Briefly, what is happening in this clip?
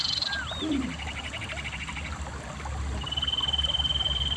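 Shallow stream running over rocks under animal calls.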